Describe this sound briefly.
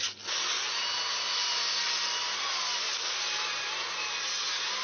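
An old steel SDS drill bit, spun in a cordless drill, ground against a bench grinder wheel and later against a belt sander's abrasive belt to shape its four-sided awl point: steady grinding hiss over the whine of the motors, in several short segments that cut in and out abruptly.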